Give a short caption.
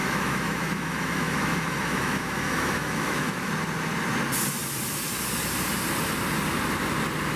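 Heavy diesel engine of a Cometto self-propelled modular transporter running steadily with a low hum.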